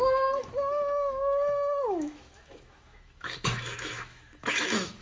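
A woman's long, high, held vocal hum of about two seconds that slides down in pitch at the end, then two short slurping noises as she sucks on the geoduck siphon.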